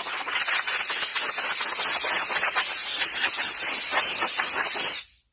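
Compressed-air blow gun on a compressor hose hissing in one long steady blast as dust is blown off a 3D-printed armor part before painting, cutting off abruptly about four and a half seconds in.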